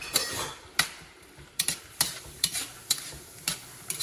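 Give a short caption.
Vegetables and sauce sizzling in a hot steel wok.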